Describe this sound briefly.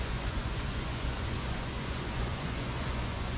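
Steady rush of a waterfall and river rapids.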